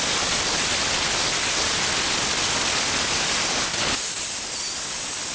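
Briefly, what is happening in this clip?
Angle grinder with an abrasive disc grinding old paint and rust off the cast-iron casting of a mill drill.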